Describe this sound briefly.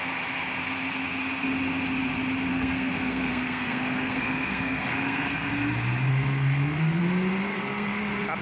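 AW189 helicopter running on the ground, its twin turboshaft engines whining and main rotor turning with a loud, steady rush.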